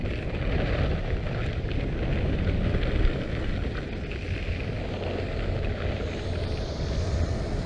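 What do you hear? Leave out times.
Wind rushing over the microphone and skis scraping and chattering over icy hardpacked snow during a fast descent.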